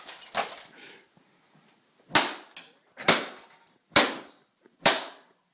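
A cane striking the broken plastic casing of a printer: a few lighter knocks, then five sharp cracking blows about a second apart.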